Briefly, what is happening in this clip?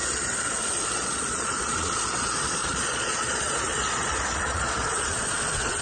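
Regner Paul live-steam tram locomotive in steam.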